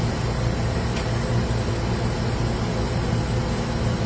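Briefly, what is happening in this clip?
Steady low hum and faint even hiss of room background, with a few faint ticks.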